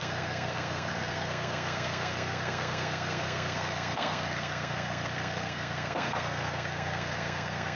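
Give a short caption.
An engine idling steadily with an even low hum. A few short, sharp knocks come over it.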